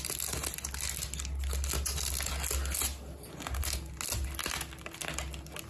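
A metallised plastic takeaway pouch crinkling and rustling as hands squeeze and open it to empty out chole, with irregular crackles throughout.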